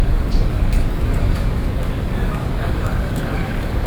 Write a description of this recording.
walking in the Street, Traffic Sound, Bird calls